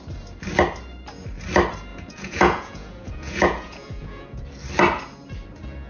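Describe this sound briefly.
Chef's knife slicing down through a halved red onion onto a wooden cutting board.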